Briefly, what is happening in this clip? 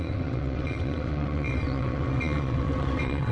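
Metra EMD F40PH-series diesel locomotive approaching with a bi-level commuter train, its engine drone growing steadily louder as it nears.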